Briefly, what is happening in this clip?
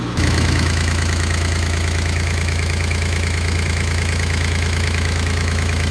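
The diesel engine of a CAT 301.8 mini excavator running steadily, its note stepping up and down as the hydraulics are worked.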